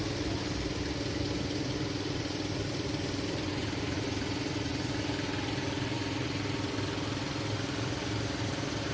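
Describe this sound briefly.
A vehicle engine idling steadily, holding an even pitch with no revving.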